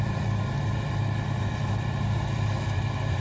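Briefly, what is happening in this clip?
Bizon Z056 Super combine harvester's SW-400 six-cylinder diesel engine running steadily under load while the machine harvests.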